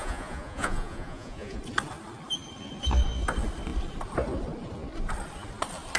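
Table tennis ball clicking off the rackets and the table during a rally: sharp knocks about every half second to a second, with a short high squeak about two and a half seconds in.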